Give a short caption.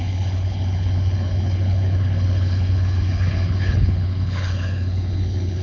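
A tanker truck's diesel engine idling close by.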